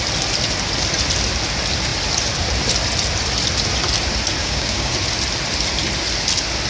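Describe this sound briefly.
Steady rain falling on a flat roof with raised seams and on the surrounding garden trees: an even hiss with many small, close drop taps scattered through it.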